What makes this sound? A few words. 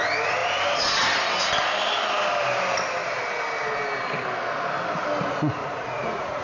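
miter saw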